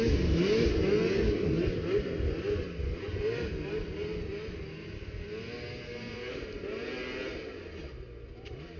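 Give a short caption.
Snowmobile engine at full throttle climbing a steep snow hill, its pitch rising and falling over and over as the throttle is worked.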